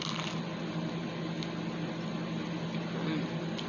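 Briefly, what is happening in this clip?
Chewing and crunching a bite of thin-crust pizza.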